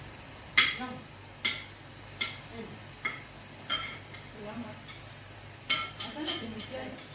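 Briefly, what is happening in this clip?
Cutlery and plates clinking at a dinner table as people serve and eat: scattered sharp clinks.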